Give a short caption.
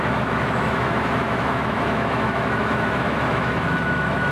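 Komatsu bulldozer's diesel engine running steadily while its blade pushes soil, heard close up from the operator's seat.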